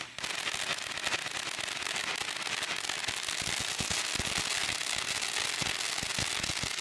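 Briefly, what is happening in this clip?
Ground fountain fireworks spraying sparks: a loud, steady hiss thick with fine crackling.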